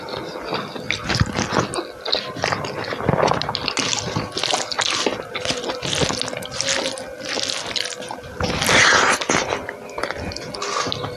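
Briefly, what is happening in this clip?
A person chewing rice and fried vegetables with the mouth open, with wet smacks and crunchy bites.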